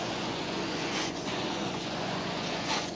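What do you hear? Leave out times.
Hot-water carpet extraction wand drawn across carpet, its truck-mounted vacuum running with a steady roar and hum. The hiss drops away briefly a few times as the strokes change.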